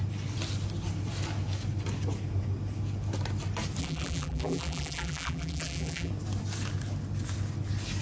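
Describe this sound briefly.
Hands handling a CD jewel case, its paper booklet and a set of postcards: scattered light plastic clicks and paper rustling and sliding, over a steady low hum.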